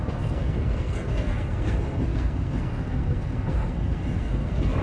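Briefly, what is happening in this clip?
Double-stacked container wagons of a long freight train rolling past: a steady low rumble of wheels on rail, with scattered clicks and clatter.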